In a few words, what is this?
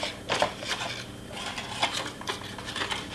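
cardstock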